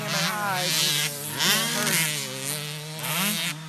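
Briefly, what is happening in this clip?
Dirt bike engines revving on a motocross track, the pitch climbing and falling again and again with bursts of throttle through turns and over jumps. The sound changes abruptly a few times as one ride gives way to another.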